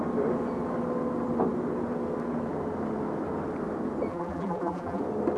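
Outboard motors of a sport-fishing boat running steadily under throttle as the boat is brought around, a constant engine hum. Its pitch drops slightly about two and a half seconds in.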